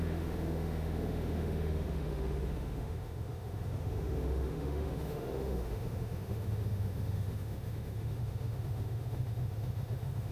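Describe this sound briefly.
Outboard motor of a motorized canoe running steadily at low speed, a continuous low drone.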